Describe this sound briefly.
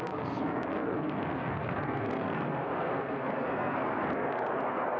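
F/A-18F Super Hornet jet engines roaring during a demonstration pass. The sound is loud and continuous throughout, and its pitch slides slowly downward as the jet moves past and away.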